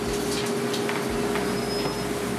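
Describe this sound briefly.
Steady machine hum with scattered knocks and taps as pastry dough is pressed and rolled with a wooden rolling pin on a steel worktop.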